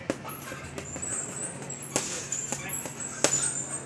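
Boxing gloves punching a heavy bag: four hits, the loudest near the end, with short high-pitched squeaks in between.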